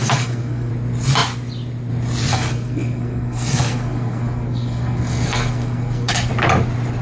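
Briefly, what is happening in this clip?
Kitchen handling sounds: a knife slicing a tomato against a plastic cutting board and aluminium foil crinkling as slices are laid on it, heard as scattered soft taps and short rustles.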